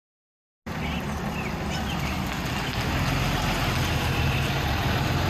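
Pickup truck's Cummins turbo-diesel engine running as the truck drives by, a steady low drone that cuts in about half a second in and slowly grows louder.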